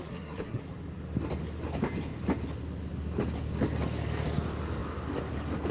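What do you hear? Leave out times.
Pakistan Railways passenger coaches rolling slowly past along a platform, their wheels clicking over the rail joints in a long, uneven run of knocks.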